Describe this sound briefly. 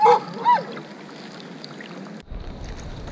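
A dog barking.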